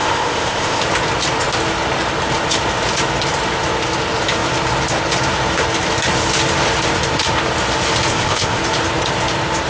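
Skutt Prodigy electric potter's wheel running with a steady hum, with scattered light clicks and ticks on top.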